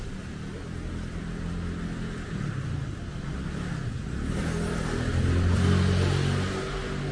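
A car driving past on the street, its engine getting louder to a peak about six seconds in and then easing off.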